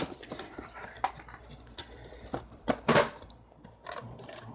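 Cardboard box being opened by hand: the tape seal is slit with a folding knife and the lid is flipped up. A series of knocks, scrapes and rustles, loudest about three seconds in.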